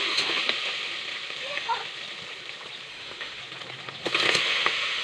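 Food sautéing in a large aluminium pot on a gas burner: a steady sizzle that swells at the start and again about four seconds in as the contents are stirred, with light taps of the spoon against the pot.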